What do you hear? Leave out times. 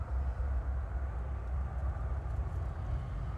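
CSX coal train rolling past.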